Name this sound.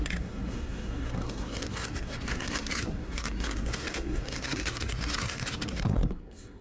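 Rubik's cube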